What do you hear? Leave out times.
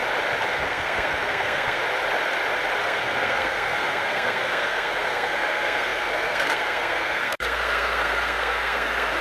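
Steady rushing of a stream.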